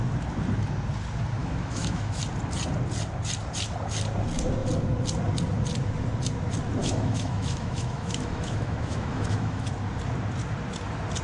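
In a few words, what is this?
fish scaling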